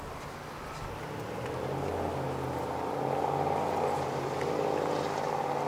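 A motor vehicle's engine running with a steady low hum, growing louder about a second in and easing slightly near the end.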